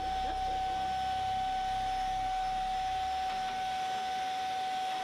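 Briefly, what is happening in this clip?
Inse S6 cordless stick vacuum running handheld, its motor a steady high-pitched whine over the rush of air.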